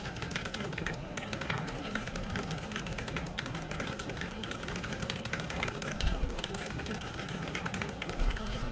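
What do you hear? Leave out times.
Fast touch-typing at about 129 words per minute on a Ducky Mini 60% mechanical keyboard with Cherry MX Brown switches in a solid aluminium case: a faint, continuous rapid patter of key clicks, with a few duller knocks.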